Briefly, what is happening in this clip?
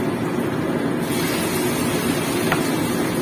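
Hot oil sizzling in a frying pan as battered tempeh fries.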